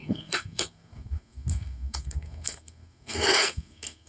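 Hand round file rasping against a steel saw-chain cutter tooth as the chain is sharpened: a couple of sharp metallic clicks about half a second in, then two short file strokes near the end.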